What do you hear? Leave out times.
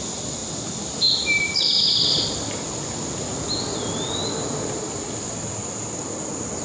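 Wild songbirds calling over a steady high-pitched insect drone.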